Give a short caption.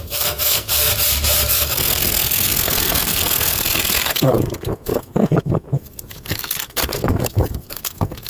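Kawasaki FH721D cylinder head being lapped face-down by hand on a wet abrasive sheet laid over a flat marble slab: a gritty scraping rub with each back-and-forth stroke, in long spells with short pauses. The warped head face is being ground flat to take off a remaining burn mark.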